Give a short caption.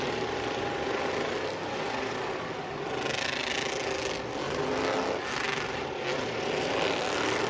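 Several pickup truck engines held at high revs while their rear tyres spin through burnouts and donuts, a continuous loud mix of engine noise and tyre noise that swells and eases.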